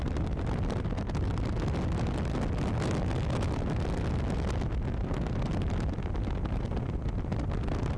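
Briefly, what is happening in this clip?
Steady wind rushing over the microphone, with the road and tyre noise of a vehicle driving at highway speed.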